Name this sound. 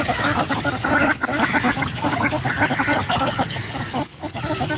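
duck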